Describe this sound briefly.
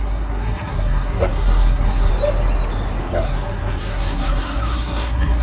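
A chorus of American robins calling and singing as they gather to roost.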